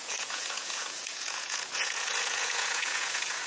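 Handling noise from a handheld camera: a few light clicks and one sharp click about half a second in, followed by a second or so of rustling as the shot is zoomed in.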